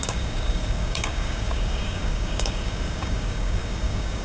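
Three single computer mouse clicks, well spaced, a second or more apart, over a steady low room hum.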